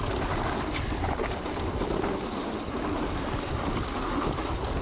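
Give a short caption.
Wind buffeting an action-camera microphone while riding an e-mountain bike down a trail. Under it runs a continuous low rumble from the bike on the trail.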